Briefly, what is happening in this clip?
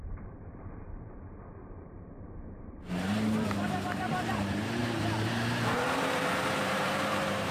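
Mitsubishi Pajero 4x4 engines revving hard under load on muddy off-road climbs, in a run of short clips cut together.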